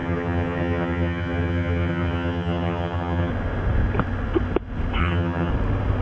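Motorcycle riding noise at road speed: steady wind rush with a low engine drone, picked up by a helmet intercom microphone. The sound drops out for an instant about five seconds in.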